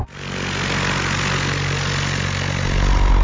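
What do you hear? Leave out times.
Cessna 172's four-cylinder piston engine and propeller running.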